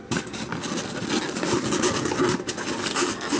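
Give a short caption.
A cardboard box and its styrofoam packing blocks being handled: irregular rustling and scraping as the flaps are opened and the foam is pulled out.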